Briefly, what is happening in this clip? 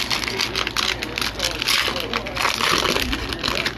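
Foil wrapper of a baseball card pack being torn open and crinkled by hand.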